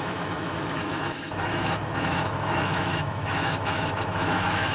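Wood lathe running with a steady motor hum while a hand-held turning chisel cuts the spinning wooden blank: a hissing scrape that starts about a second in and comes and goes in short strokes.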